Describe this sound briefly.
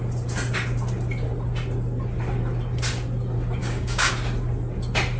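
A few light taps and clicks as pinches of crushed candy cane are pressed onto cookie dough balls on a metal baking sheet, over a steady low hum.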